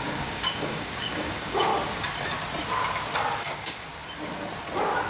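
Scattered light clicks and taps as the belt and top tracking wheel of a homemade 2x72 belt grinder are handled, over a faint steady hiss of background noise.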